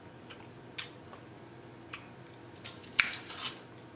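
Sipping a drink through a straw from a plastic cup, with a few small clicks. About three seconds in comes a brief, louder clatter as the plastic cup is set back down on the table.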